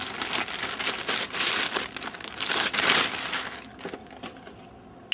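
Clear plastic bag crinkling as a computer DVD drive is slid out of it. The crinkling stops about four seconds in, leaving a quieter stretch with a single light click near the end.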